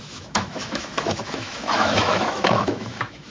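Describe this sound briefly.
Hands handling a folder: it is opened and its pages are leafed through, with irregular rustles, taps and clicks.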